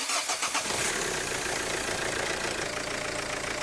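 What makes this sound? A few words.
diesel engine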